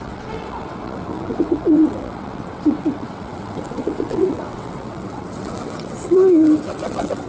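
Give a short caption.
Pigeon cooing.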